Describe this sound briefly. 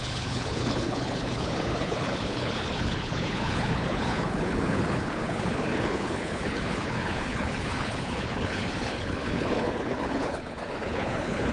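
Double-stack intermodal freight cars rolling past close by: a continuous rumble and rattle of steel wheels on the rails, with clickety-clack over the rail joints.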